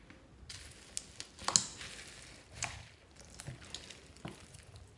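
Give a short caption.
Hands squishing and stretching slime packed with foam beads: a run of small crackling, crinkling pops.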